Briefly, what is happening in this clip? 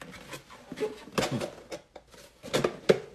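An empty cardboard box and foil trading-card packs being handled.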